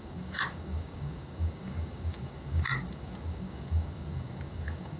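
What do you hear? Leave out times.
Scattered sharp clicks of a lock pick and tension wrench working the pin stack in a Brady lockout padlock's keyway, about six in all and irregularly spaced.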